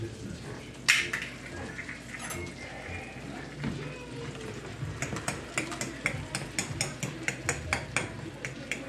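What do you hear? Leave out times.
Cookware clatter at a stove.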